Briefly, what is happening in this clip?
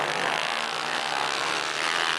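Several motocross bikes accelerating past on a dirt track, their engine notes overlapping and wavering in pitch as they rev.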